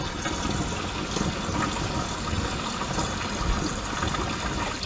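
Water running and splashing steadily into a reef aquarium's sump, bubbling where the drain flow hits the surface.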